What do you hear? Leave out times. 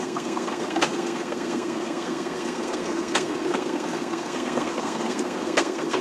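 Storm noise heard from inside a sailboat's cabin.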